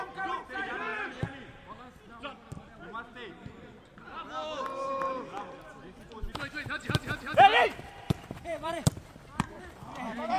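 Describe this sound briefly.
Football players shouting and calling to each other on the pitch, with several sharp thuds of a football being kicked.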